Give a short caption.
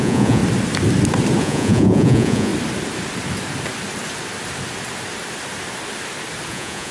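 Thunderstorm.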